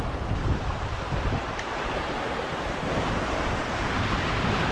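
Sea surf washing and breaking over a rocky shoreline in a continuous rushing wash that swells slightly about two seconds in. Wind buffets the microphone with a low rumble.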